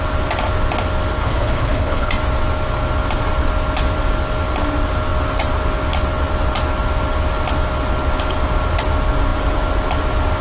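Irregular clicking at a computer, about one or two sharp clicks a second, over a steady low electrical hum.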